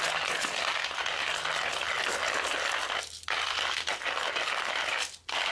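Flafster manual coffee grinder being hand-cranked, its ceramic burr crunching coffee beans in a dense, steady crackle. The grinding stops briefly twice, about three and five seconds in, then picks up again.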